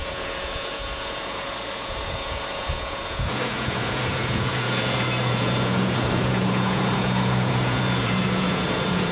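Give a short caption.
Workshop tool noise from wooden belt pieces being hand-filed and sanded: groups of quick rasping strokes over a small power tool running steadily.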